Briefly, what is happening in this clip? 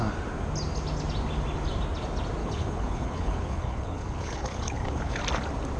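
Steady rush of river water close to the microphone, with a few small splashes and clicks as a freshly caught fish is handled in the shallows.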